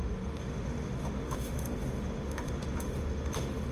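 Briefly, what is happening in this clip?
Scattered plastic clicks and knocks as a rubber stamp is handled and pressed onto a card in a plastic stamp holder.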